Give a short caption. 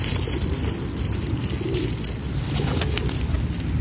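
Low cooing from a flock of feral pigeons gathered close together while feeding, with scattered short taps and clicks throughout.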